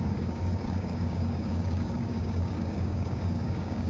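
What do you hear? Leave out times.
Steady low hum with a faint hiss: room background noise of the recording, with no distinct events.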